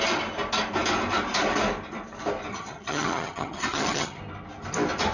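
Sauna heater stones clacking and scraping against one another and the steel stone compartment of a Harvia Compact BC35 electric heater as they are set in by hand, a continuous run of stony knocks.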